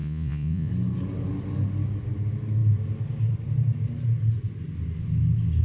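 A loud, continuous low rumble.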